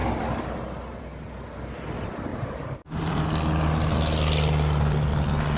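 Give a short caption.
Heavy tanker trucks passing on a highway: diesel engine noise and tyre noise.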